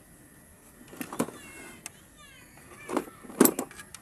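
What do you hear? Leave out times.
Handling noise from an opened plastic blender motor housing and hand tools being moved and set down on a tabletop: four short clusters of clicks and knocks.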